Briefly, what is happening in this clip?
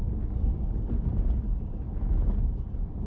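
A car driving along a city road.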